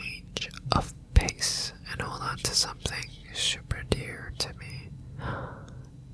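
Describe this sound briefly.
A man whispering softly close to the microphone in short phrases, with several sharp short clicks in between.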